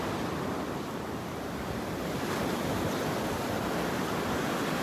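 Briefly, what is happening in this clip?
Gulf surf breaking and washing up the sand.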